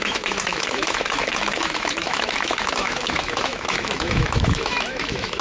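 Audience clapping after a brass band and majorette performance has ended, with people talking among the clapping. There is a short low bump about four and a half seconds in.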